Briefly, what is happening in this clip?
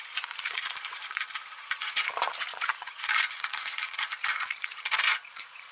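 Irregular small clicks, rattles and scrapes of hands working wires, spade connectors and a screwdriver among a furnace's control-board wiring.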